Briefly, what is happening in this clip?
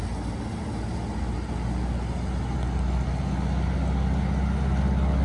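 Floatplane's propeller engine on the water, a low rumble that grows steadily louder.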